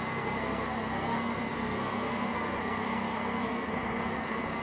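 Triumph Daytona 675's inline three-cylinder engine idling steadily.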